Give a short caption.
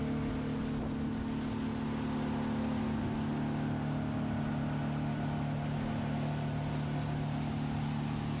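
Boat engine running steadily under way, a low even drone with water and wind noise.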